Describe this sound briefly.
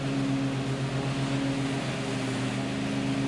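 Riding lawn mower's engine running steadily while cutting grass, an even drone with only slight rises and falls in level.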